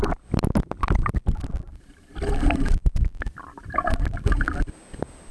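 Muffled water gurgling and sloshing with irregular knocks and bumps, picked up by a camera held just under the sea surface.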